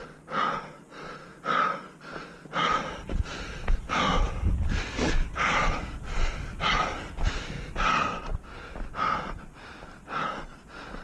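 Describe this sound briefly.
A runner breathing hard after finishing a 5 km run.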